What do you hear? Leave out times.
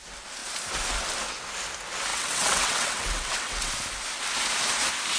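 A sleeping bag and bedding rustling as they are handled and spread out, in several spells with quieter gaps between.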